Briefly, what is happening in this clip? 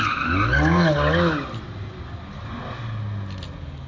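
Supercar engines revving in repeated up-and-down surges with tyres squealing through donuts. First comes a camouflaged Lexus LC convertible prototype spinning.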